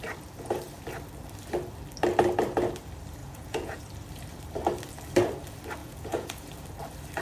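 Wooden spatula scraping and knocking against a non-stick kadhai, stirring cubed onions and garlic that sizzle steadily in hot olive oil on a high flame. The strokes come irregularly, with the busiest run about two to three seconds in.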